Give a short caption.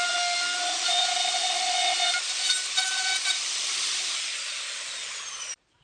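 Handheld electric router running at full speed, its bit cutting pockets into a pine board: a steady high whine over a hiss of cutting, wavering slightly as the bit bites.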